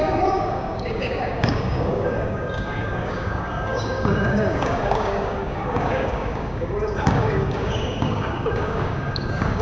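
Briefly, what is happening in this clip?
A basketball being dribbled and bounced on a hardwood gym floor, with players' voices and calls across the court throughout.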